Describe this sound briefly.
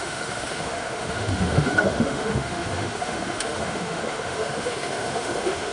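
Underwater ambience recorded on a scuba dive: a steady hiss and hum.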